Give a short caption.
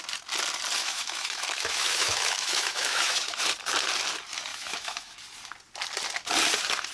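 Plastic packaging crinkling and rustling as it is handled: an inflatable air-column cushion bag and a clear plastic bag around a folded tripod.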